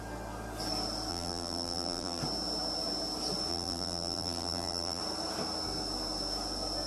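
Vertical machining center milling an aluminium housing with an end mill: a steady high-pitched whine from the spinning cutter over a dense machine hum, starting suddenly about half a second in.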